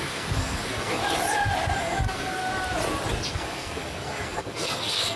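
A rooster crowing once, a long call starting about a second in. A brief rustling noise follows near the end.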